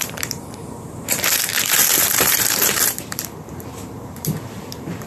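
Crinkling of the clear plastic overwrap on a multipack of cracker sleeves as it is handled, loudest for about two seconds in the middle, then dying down to a few faint taps.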